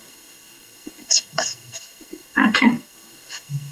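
Mostly quiet call audio with a few faint short noises, and a softly spoken "okay" about two and a half seconds in.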